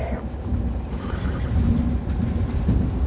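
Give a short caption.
Steady low rumble of a moving train carriage, with a heavy man snoring over it.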